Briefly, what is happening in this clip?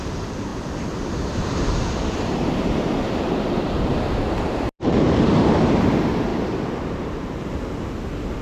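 Ocean surf breaking and washing up a sandy beach, swelling and easing in loudness with the waves, with wind on the microphone.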